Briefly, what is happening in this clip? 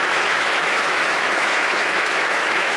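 Sustained applause from a large audience, many hands clapping at a steady level.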